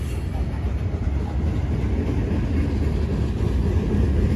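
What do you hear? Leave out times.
Freight cars rolling past close by: a steady, loud rumble of steel wheels on the rails.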